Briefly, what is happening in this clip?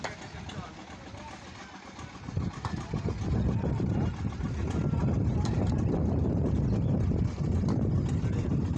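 A concrete mixer's engine runs steadily, with scattered knocks and clatter from the work.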